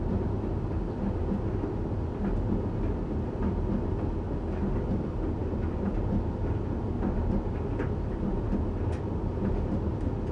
Sound effects > Objects / House appliances
Quite a long (and very easy to loop) recording of a tumble drier going through multiple short cycles then one big long cycle Window was open and it was raining when this was recorded so you may hear some slight sounds of rain but it's hard to notice Recorded with a 1st Generation DJI Mic and Processed with ocenAudio
bathroom, clothes, clothing, drier, dryer, laundromat, laundry, machine, rumbling, tumble, wash, washer, washing, washing-machine